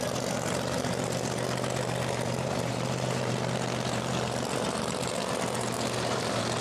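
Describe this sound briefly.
A vehicle engine idling steadily, a low even hum that does not rev up.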